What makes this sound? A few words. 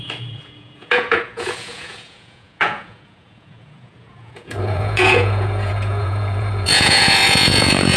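lens cutter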